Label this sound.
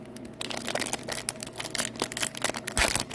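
card pack wrapper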